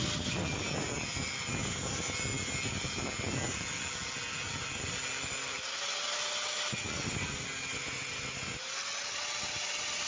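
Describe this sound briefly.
Angle grinder with a thin cut-off disc cutting into steel angle iron: a steady high whine with rough grinding noise while the disc bites. It starts abruptly, and its pitch dips and recovers a few times.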